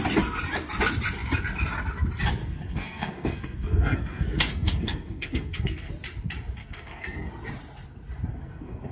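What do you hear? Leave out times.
Freight train of tank cars and covered hoppers rolling past, steel wheels clicking and clanking over the rails.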